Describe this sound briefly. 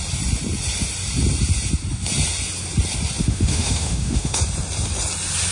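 Wind buffeting the microphone in the open: an uneven low rumble with a steady hiss above it.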